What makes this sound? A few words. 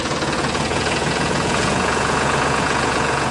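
tractor engine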